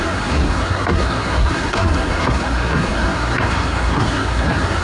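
Footsteps walking away at an even pace of about two steps a second, each a short sharp slap, over a steady background hum.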